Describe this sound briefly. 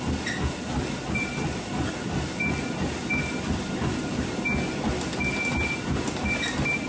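Treadmill running, with a person walking on the moving belt.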